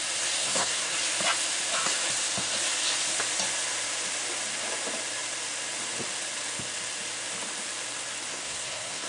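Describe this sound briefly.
Curry paste with chopped onion, scallions and hot pepper sizzling in hot oil in a metal pot, frying to release the spices' aromas. A slotted metal spoon stirs it, clicking and scraping against the pot now and then.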